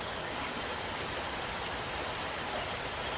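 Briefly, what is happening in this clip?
Insects trilling in a steady, high-pitched chorus that holds level throughout without a break.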